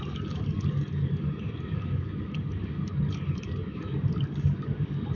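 Small splashes and drips of water as a hooked eel thrashes at the surface, over a steady low rumble.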